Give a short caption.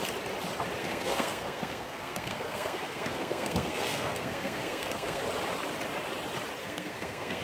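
Wind and rough chop rushing past a small sailboat, with wind buffeting the microphone.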